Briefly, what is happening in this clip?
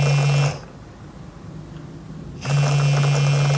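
Vibration motor inside a Balista Tremor swimbait lure buzzing while the lure sits in water, switching on and off in a pulse.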